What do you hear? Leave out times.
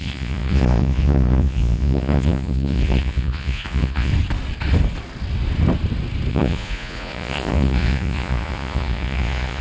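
Wind buffeting the microphone of a GoPro held on a pole while skating, over the steady rumble of inline skate wheels (Revolver 80mm 86a urethane wheels) rolling on rough asphalt.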